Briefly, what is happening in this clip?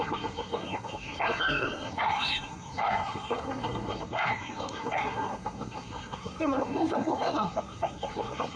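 A free-range flock of chickens, roosters, hens and chicks, clucking and calling continuously.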